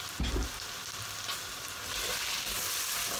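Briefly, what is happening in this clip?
Onions, garlic and vegetables sizzling in hot oil in an aluminium pot as curry powder is fried in ("burned") to release its flavour.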